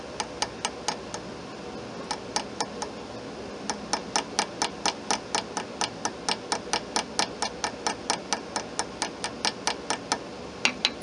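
Small hammer with a 2.3-ounce head tapping a bent brass pin on a makeshift anvil to straighten it: light metallic taps about four a second, in short runs with brief pauses, then three sharper, louder taps near the end.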